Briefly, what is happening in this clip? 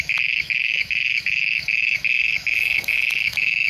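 Frogs calling from rain-flooded fields.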